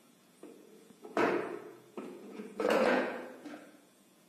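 Two loud plastic clunks about a second and a half apart, each ringing briefly, with a few lighter knocks: the food processor's plastic lid and grating disc being handled and lifted off the bowl after grating, with the motor off.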